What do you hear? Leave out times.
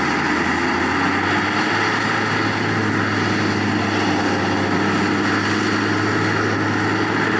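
Heavy diesel engine of earthmoving machinery running steadily.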